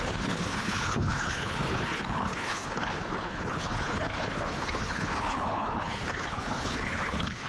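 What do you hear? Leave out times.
Ice hockey play: skates scraping and carving on the ice in a steady hiss, broken by a few sharp clacks of sticks and puck.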